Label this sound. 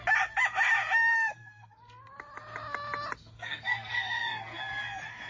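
rooster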